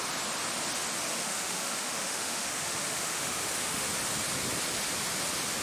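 River rapids in high spring meltwater flood: churning whitewater making a loud, steady rushing noise.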